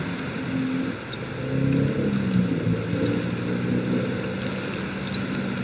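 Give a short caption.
Steady rushing noise with scattered light ticks and a faint, wavering low hum.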